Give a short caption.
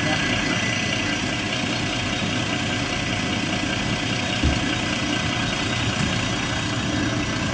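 Mercedes-Benz Citaro O530 Facelift bus's OM 906 hLA six-cylinder turbodiesel idling steadily, with the Voith DIWA automatic gearbox loud over it as steady high tones.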